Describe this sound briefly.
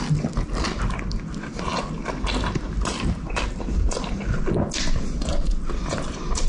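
Close-up eating of a hot fried chicken sub sandwich: repeated bites into the crusty roll and crispy fried chicken, with crunching and chewing and the bread crackling as it is squeezed.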